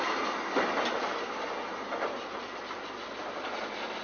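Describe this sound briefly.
Railway wagons rolling past close by, wheels clicking over rail joints.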